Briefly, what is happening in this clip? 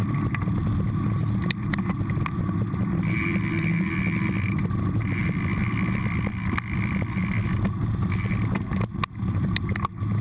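Mountain bike rolling down a dirt singletrack, heard through a bike-mounted action camera: a loud, steady rumble of wind and trail vibration, with small knocks and rattles as the wheels run over rough ground.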